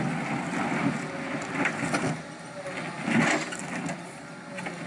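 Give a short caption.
Tracked hydraulic excavator's diesel engine running steadily while its bucket pushes, grinds and breaks concrete panels, with heavy cracks and knocks of concrete.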